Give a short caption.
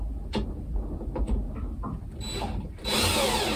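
A few light handling clicks.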